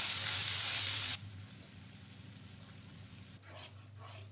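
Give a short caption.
A wet onion, garlic and tomato masala paste sizzles in hot oil and spices in a non-stick frying pan while it is stirred with a spatula. This is the masala being fried for a curry gravy.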